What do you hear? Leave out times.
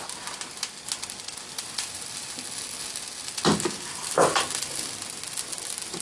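Kasenit case-hardening powder sizzling and crackling as it is sprinkled from a can onto a red-hot steel vise jaw in a metal tray.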